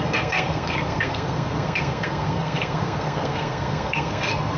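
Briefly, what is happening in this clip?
Metal wok spatula scraping and knocking against a steel wok as it spreads hot cooking oil around the pan, over a steady low hum.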